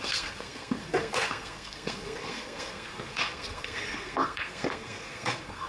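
Sharp clicks and knocks of chess pieces being picked up and set down on a board, with the tap of a chess clock, scattered irregularly over a low murmur of voices.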